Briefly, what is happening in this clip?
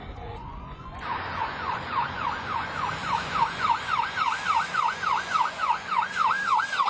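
Police car sirens: a wailing siren sliding up and down in pitch.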